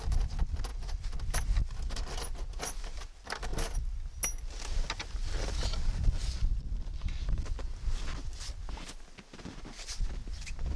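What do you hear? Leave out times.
Clatter, knocks and scraping of a 330 body-grip trap and wooden boards being handled at a wooden trap box, over a heavy, uneven low rumble.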